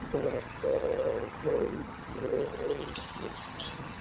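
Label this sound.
dove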